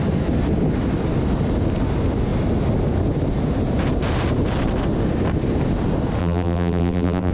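Loud, steady wind noise buffeting the camera microphone of a motorcycle riding at speed, with no distinct engine note standing out.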